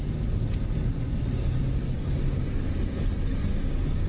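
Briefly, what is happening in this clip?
Inside the cab of a Chevrolet S-10 pickup on the move: steady road and drivetrain noise with a low drone, heard through a hole in the floor. The driver takes the drone for a worn driver's-side front wheel bearing.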